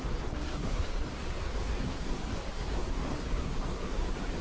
dale, Piramida, Slovenia - distant creaks, light rain
quiet winter forest ambience, crows